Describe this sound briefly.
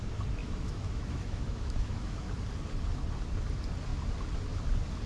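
Steady rain falling on a wet, flooded concrete road, a continuous hiss with scattered drop ticks, under a low wind rumble on the microphone.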